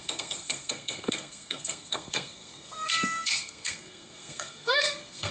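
A cat meowing twice: a short high call about two and a half seconds in and a brief rising one near the end, with scattered light clicks and taps throughout.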